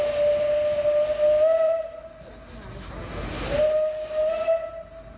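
Narrow-gauge steam locomotive 83-076 blowing its whistle on one steady note. The whistle drops away about two seconds in, a burst of steam hiss comes about three and a half seconds in, and then the whistle sounds again until just before the end.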